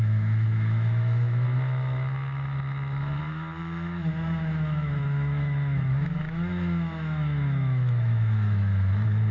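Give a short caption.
Mini-motard motorcycle engine heard from on board, revving up and dropping back over and over as the bike accelerates out of corners and slows into them.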